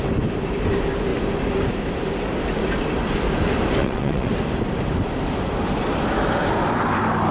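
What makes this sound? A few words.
freight train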